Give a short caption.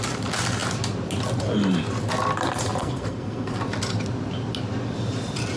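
Short clicks and crinkles of food being handled at a table.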